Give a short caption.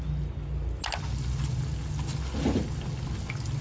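Hot oil sizzling steadily as spring rolls deep-fry in a small pan.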